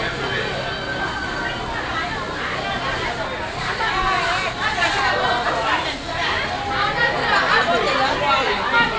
Walking in the traditional market, lunar New Year, traffic sound
Binaural recordings, Sony PCM D100+ Soundman OKM II
Dalin Township, Chiayi County, Taiwan, 15 February, 10:21